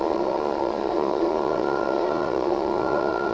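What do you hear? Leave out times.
Inside the cabin of a LiAZ 5292.67 city bus on the move: steady engine and road noise, with a faint high whine that comes and goes.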